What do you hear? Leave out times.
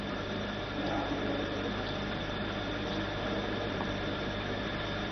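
Room tone of a hushed parliament chamber during a standing moment of silence.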